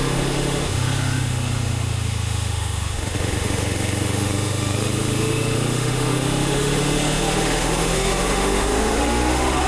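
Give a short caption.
Kawasaki sport bike engine on the move.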